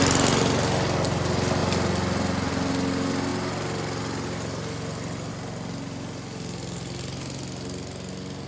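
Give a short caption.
Gas walk-behind lawn mower engine running steadily while cutting thick grass.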